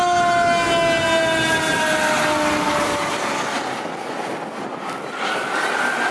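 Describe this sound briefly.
Emergency vehicle siren and horn as the fire engine drives off.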